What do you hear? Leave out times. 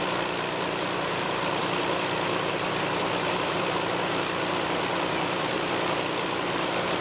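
Avro Lancaster bomber's Rolls-Royce Merlin V12 engine catching on start-up.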